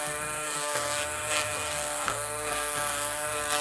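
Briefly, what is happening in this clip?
Ryobi string trimmer running in trim mode.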